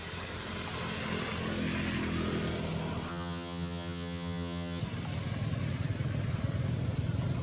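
An engine running with a steady low hum, getting gradually louder.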